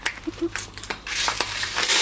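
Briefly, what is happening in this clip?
Plastic bag of rice crinkling as it is handled.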